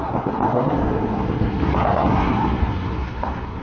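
Gunfire and explosions of an armed clash: a rapid crackle of shots over a low rumble, busiest about halfway through.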